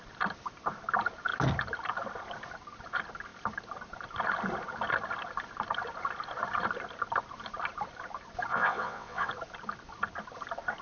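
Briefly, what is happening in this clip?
Kayak paddling: a double-bladed paddle dipping and splashing into the water stroke after stroke, with water dripping and slapping against the plastic hull.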